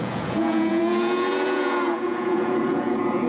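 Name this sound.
train whistle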